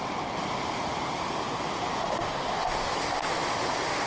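River rushing steadily. A few light clicks come a little past the middle.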